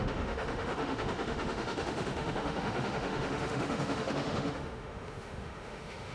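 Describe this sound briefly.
Small steam locomotive DSB F 441 and its vintage train running along the line.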